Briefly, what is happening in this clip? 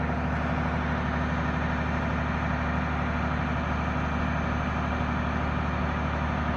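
Mercedes-Benz Unimog U2150L's diesel engine running steadily while the aerial platform's outrigger stabilizer legs are lowered.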